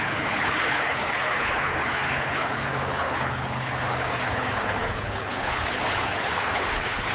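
A car driving along: a steady low engine hum under the rush of road and wind noise.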